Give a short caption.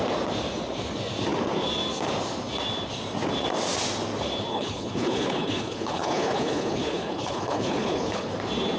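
Firecrackers going off one after another, about nine sharp bangs.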